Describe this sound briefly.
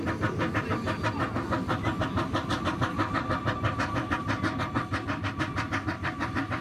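Narrow-gauge steam locomotive working a train of coaches.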